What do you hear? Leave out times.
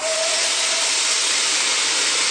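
Steam hissing from the GWR 6400-class pannier tank locomotive 6412.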